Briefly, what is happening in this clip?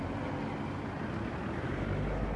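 A motor vehicle's engine hum on a city street under general traffic noise.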